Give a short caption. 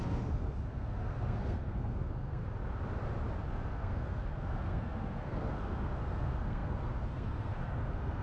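Car driving on city roads: a steady low rumble of engine, tyres and wind.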